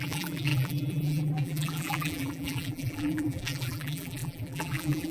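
A spoon stirring beef, onions, tomatoes and spices in water in a pressure cooker pot: irregular wet sloshing and splashing with light clicks, over a steady low hum.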